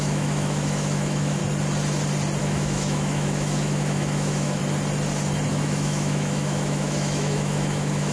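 Steady low hum of room background noise, with a few faint strokes of a marker on a whiteboard.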